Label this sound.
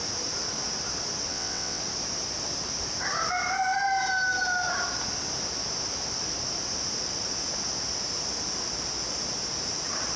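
rooster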